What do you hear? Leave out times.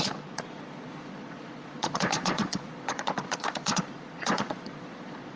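Typing on a computer keyboard: quick runs of keystroke clicks in several bursts, with short pauses between them.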